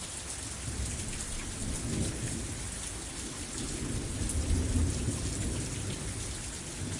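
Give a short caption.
Steady rain with thunder.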